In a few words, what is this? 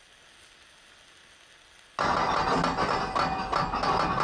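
roller coaster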